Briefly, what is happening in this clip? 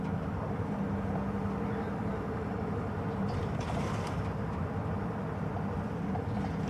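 Hino Rainbow II (PDG-KR234J2) bus's inline-six diesel engine and drivetrain heard inside the cabin, running steadily with a low hum under way.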